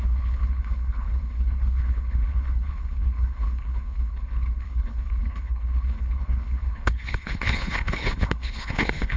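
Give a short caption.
Off-road 4x4 driving over a rough dirt track, heard as a steady low rumble of engine and wind on a bonnet-mounted camera.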